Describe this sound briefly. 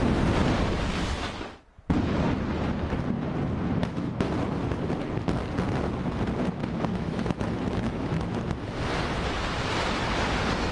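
Rumble and crashing of concrete tower blocks collapsing after a controlled demolition blast.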